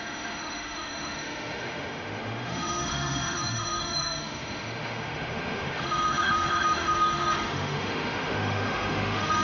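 Mobile phone ringtone ringing in repeated bursts of about a second and a half, roughly every three seconds, four times. Underneath it a motorcycle engine runs at low speed.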